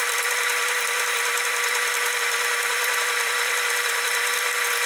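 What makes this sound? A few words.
drill press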